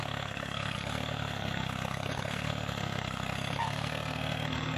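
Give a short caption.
Vehicle engine running steadily.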